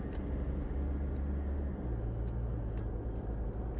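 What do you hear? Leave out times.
Car driving, heard from inside the cabin: a steady low engine and road rumble.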